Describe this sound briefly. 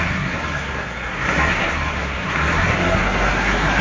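Massey Ferguson 385 tractor's four-cylinder diesel engine working hard while it reverses a heavily loaded brick trolley.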